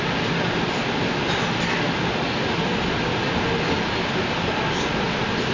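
Electric train running at speed, heard from inside the carriage: a steady noise of wheels on the track, with no change in level.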